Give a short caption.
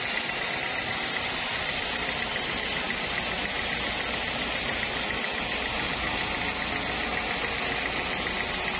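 Band sawmill running, a loud, steady hiss with an even whine.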